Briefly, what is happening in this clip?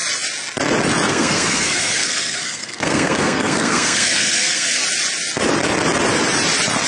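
Mei Feng 208-shot fireworks cake firing shot after shot in a dense, near-continuous barrage.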